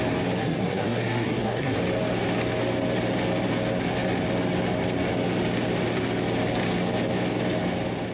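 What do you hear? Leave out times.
A John Deere tractor and a pull-type forage harvester run steadily under load, picking up and chopping alfalfa and blowing it into a forage wagon. The result is a loud, even mechanical drone with a steady hum.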